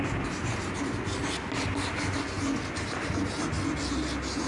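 Chalk writing on a chalkboard: scratchy strokes with a couple of sharp taps as the chalk meets the board.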